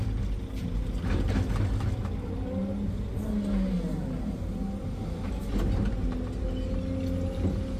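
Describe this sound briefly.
Sany SY385 excavator's diesel engine and hydraulics working under load, heard inside the cab, while it digs and loads a dump truck; a hydraulic whine rises and falls in pitch a few times as the boom and swing move.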